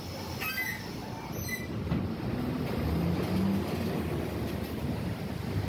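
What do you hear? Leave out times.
City bus heard from inside while driving on a wet road: steady engine and tyre noise.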